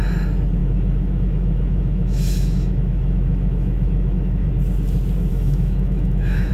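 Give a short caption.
Steady low rumble of a semi-truck's diesel engine idling, heard inside the cab. Three short breaths cut through it.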